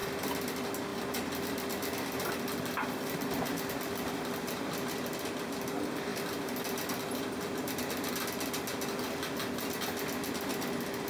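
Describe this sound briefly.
A steady mechanical hum at an unchanging level, with a few faint clicks now and then.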